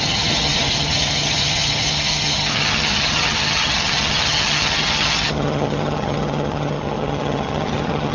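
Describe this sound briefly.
Steady road-vehicle and traffic noise. Its character changes abruptly several times from one take to the next.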